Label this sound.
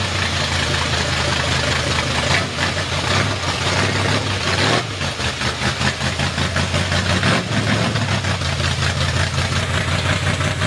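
truck engine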